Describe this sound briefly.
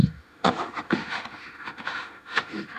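Stiff cardstock being handled and pressed together.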